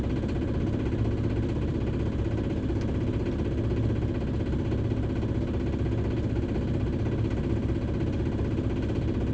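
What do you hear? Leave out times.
A Shipman 28 sailboat's auxiliary engine running steadily under way at constant revs, a steady drone with no change in pitch.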